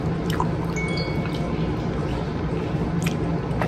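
Wet, squishy chewing and sucking of a long strip of chewy fruit candy being worked into the mouth without hands, with a few sharp wet mouth clicks over a steady low hum.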